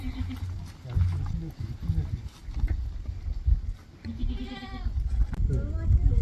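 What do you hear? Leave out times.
Footsteps on a stony dirt path.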